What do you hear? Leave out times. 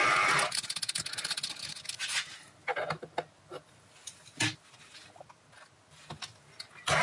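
Proxxon PD 250/e mini lathe running, with a steady whine, while a boring tool cuts a pocket in a steel disc.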